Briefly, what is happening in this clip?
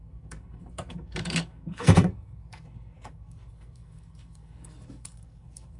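Irregular clicks, knocks and rattles from a lever-arm paper cutter being handled on a wooden workbench: the metal blade arm is moved and the cutter is lifted and turned over.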